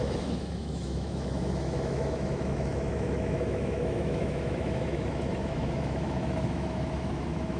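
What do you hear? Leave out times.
Kubota 080 excavator's diesel engine running steadily under work, with its pitch held and a couple of brief dips in level.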